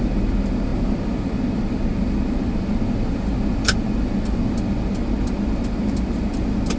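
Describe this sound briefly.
Car driving along, a steady low rumble of engine and road noise, with a couple of sharp ticks late on.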